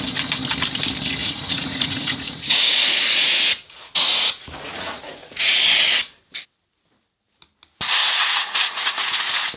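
Tap water running over a ball bearing as it is washed out to clear the dust gumming it up, then several short hisses from an aerosol spray can, with a second or so of silence in the middle.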